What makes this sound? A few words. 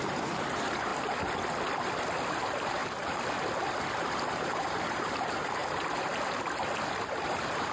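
stream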